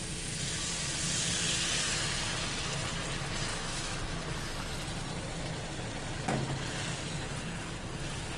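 Chicken curry sizzling in a wok as lukewarm water is added, with a metal ladle stirring; the sizzle swells about one and a half seconds in. The ladle clanks once against the wok about six and a half seconds in.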